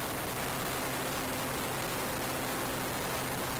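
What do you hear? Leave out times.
Multiplex Magister RC model airplane in flight, heard from its onboard camera: loud, constant motor noise mixed with wind rush.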